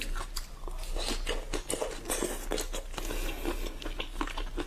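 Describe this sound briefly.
Fingers peeling and pulling apart soy-sauce-marinated shrimp in their sauce, heard close up as a dense, irregular run of small clicks and crackles over a steady low hum.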